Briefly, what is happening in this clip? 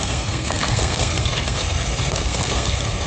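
Sunwing Happy Hour sparkler burning: a faint fizz with scattered small crackles over a low rumble.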